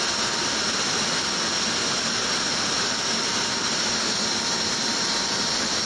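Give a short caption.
Steady engine drone and rushing air inside the cabin of an HC-130J Combat King II in flight, with its door open. The level holds even throughout, a dense hiss with a few faint fixed tones.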